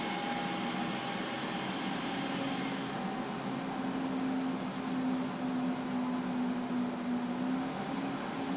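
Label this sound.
computer fan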